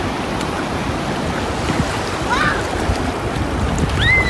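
Shallow surf washing in over sand, a steady rushing hiss. A child's voice gives two short high rising calls, about halfway through and near the end.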